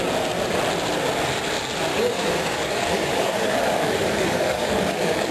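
Steady murmur of many people talking, with an OO gauge model diesel train running along the track.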